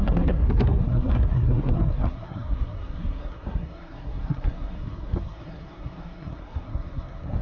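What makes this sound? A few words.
wind noise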